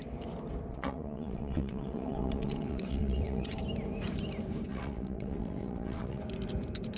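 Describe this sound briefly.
Hands working a car's plastic headlight housing and the parts around it.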